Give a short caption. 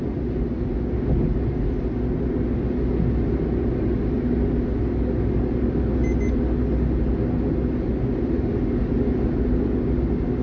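Steady engine and road noise of a moving vehicle.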